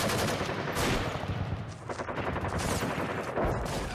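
Sustained rapid machine-gun fire, a dense stream of gunshots like a battle, tapering off at the very end.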